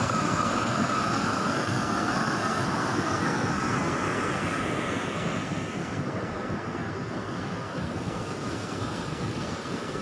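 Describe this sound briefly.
Irrigation water rushing through a sluice gate into a stone-lined canal.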